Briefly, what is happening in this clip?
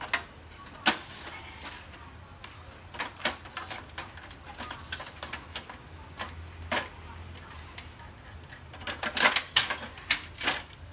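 Plastic cover panels of an HP LaserJet Pro MFP M227fdw laser printer being handled and lifted off: irregular clicks and knocks of hard plastic.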